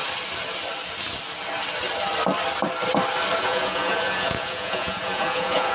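Ground masala frying in a metal wok, sizzling steadily after a splash of water, while a metal spatula stirs and scrapes it. The spatula clicks sharply against the pan a few times around the middle and once, loudest, near the end.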